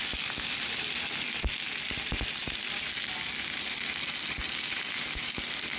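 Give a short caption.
Potstickers frying in oil in a pan with sliced onion and jalapeño, a steady sizzle with scattered pops throughout.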